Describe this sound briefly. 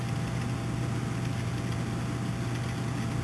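Long HO scale model coal train rolling steadily past: an even, unbroken hum with the rumble of many freight cars' wheels on the track.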